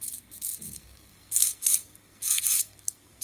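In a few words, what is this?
servo motor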